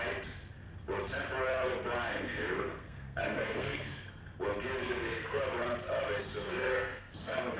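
A man's voice making announcements over a public-address loudspeaker, in phrases of one to three seconds with short pauses between them.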